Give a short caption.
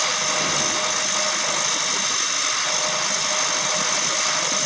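Caterpillar 3126 inline-six diesel of a Freightliner FL70 service truck running at a steady speed.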